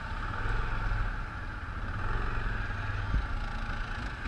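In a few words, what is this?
ATV engine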